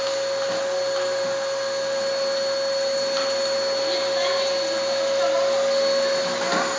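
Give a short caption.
Canister vacuum cleaner running steadily, its motor giving a constant whine over the rush of air.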